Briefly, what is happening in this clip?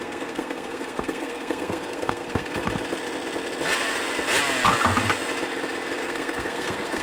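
Dirt bike engine running at low, steady revs as the bike picks its way along a rough wooded trail, heard from a camera riding on the bike or rider.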